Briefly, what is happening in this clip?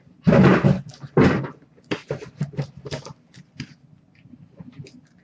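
Cardboard packaging of a trading-card case being opened and handled.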